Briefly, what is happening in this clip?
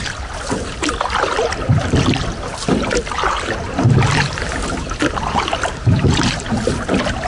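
Small rowboat being rowed.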